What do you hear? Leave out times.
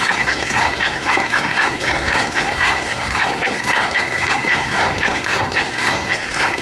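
Hand milking a cow into a plastic bucket: rapid, rhythmic squirts of milk hitting the bucket, broken by a few brief pauses.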